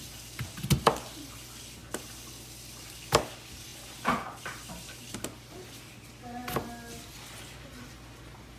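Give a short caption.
Kitchen knife cutting raw potatoes on a plastic cutting board: sharp knocks at irregular intervals as the blade goes through and strikes the board.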